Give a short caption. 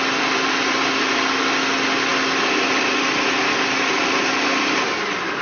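Countertop blender motor running at high speed, grinding quick oats into flour.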